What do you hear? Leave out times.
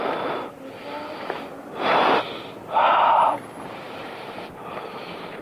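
A person breathing hard.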